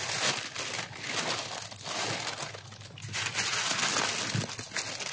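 Baking parchment paper crinkling and rustling in irregular handfuls as it is folded around a whole raw lamb carcass, with a quieter lull about halfway through.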